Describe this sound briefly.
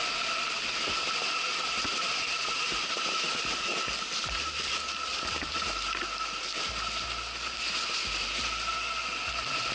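Electric enduro motorcycle ridden off-road: a steady high electric-motor whine over a continuous mechanical rattle of chain and running gear.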